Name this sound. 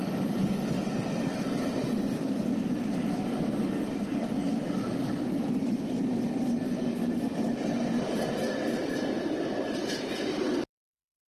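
steam locomotive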